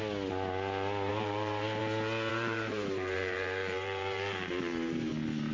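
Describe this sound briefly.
Custom shifter off-road buggy's engine running hard as the buggy drives across a field.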